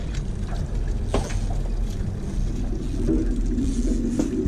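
Outboard motor on a small fishing boat running steadily at trolling speed, with water washing at the stern. A steady hum from the motor becomes clearer about three seconds in.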